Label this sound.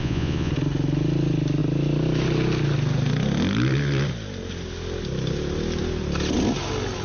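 motorcycle engine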